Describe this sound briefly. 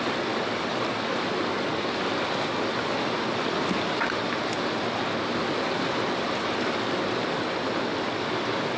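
Steady rushing of the nearby river, broken by a few sharp clicks and taps of utensils.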